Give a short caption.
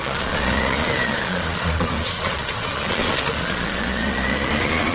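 Diesel engine of a WhiteGMC Amrep Octo automated side loader garbage truck running, revving up and back down several times as the hydraulic arm lifts and dumps recycling carts, with scattered clunks of the carts and arm.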